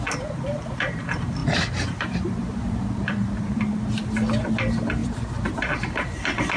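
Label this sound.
cat claws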